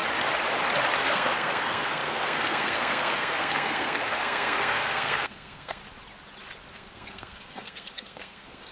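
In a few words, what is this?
sea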